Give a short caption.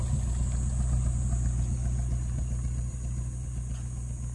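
Vehicle engine running at low speed.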